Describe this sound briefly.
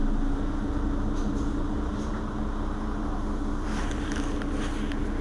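Mercedes-Benz Citaro city bus engine idling steadily at a stop, a constant low drone, with a few sharp clicks over it.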